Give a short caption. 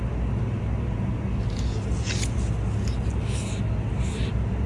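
Steady low hum in the background, with a few faint, short rustles as gloved hands handle a phone.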